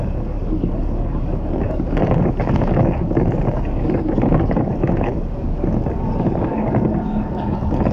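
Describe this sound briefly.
Inside a moving Bohdan T90110 trolleybus: steady rumble of tyres and body while it runs along the road.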